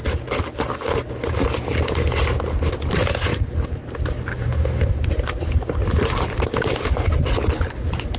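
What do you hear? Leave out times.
White paper wrapping handled and torn open by hand: irregular crinkling, rustling and tearing throughout.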